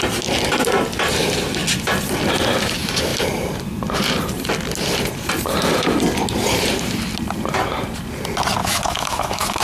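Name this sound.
wire in conduit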